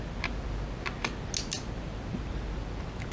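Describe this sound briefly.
Socket wrench on the camshaft gear bolts of an LS engine clicking in short runs as the bolts are run down toward the first torque stage of 15. Scattered single clicks come first.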